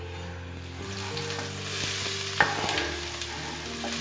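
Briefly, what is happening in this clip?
Garlic sizzling in hot oil in a stainless steel pan, with a metal utensil clicking and scraping against the pan as it is stirred.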